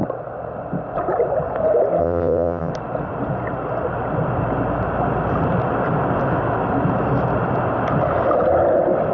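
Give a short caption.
Muffled underwater water noise picked up by a camera held under the surface of a swimming pool.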